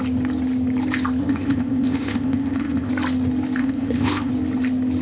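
Maytag top-load washer agitating a load of towels in water with an Easy Spiralator agitator: a steady hum from the drive under a rhythmic swish and slosh of water about once a second, at roughly 62 strokes per minute.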